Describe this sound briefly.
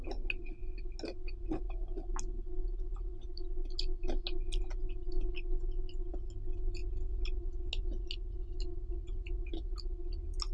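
Close-miked chewing of fried pork cutlet.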